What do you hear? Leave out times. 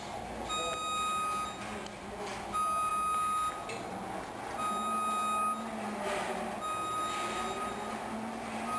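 Powered lift's motion alarm beeping.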